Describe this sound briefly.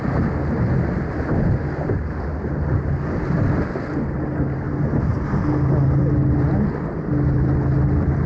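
Wind buffeting the microphone and water rushing and splashing along the hull of an RS Aero sailing dinghy moving through chop.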